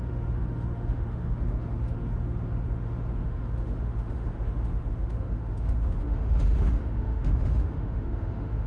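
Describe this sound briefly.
The 3.4-litre straight-six of a 1980 BMW E23 735i with a manual gearbox, heard from inside the cabin while driving at steady revs.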